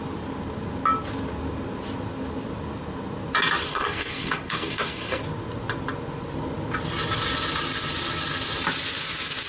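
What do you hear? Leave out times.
Ground meat sizzling as it fries in a rectangular tamagoyaki pan, with a wooden spatula clacking and scraping against the pan as it is stirred. The first part is quieter, with a few light utensil taps.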